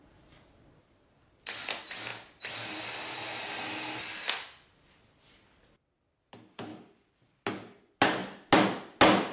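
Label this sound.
wood carving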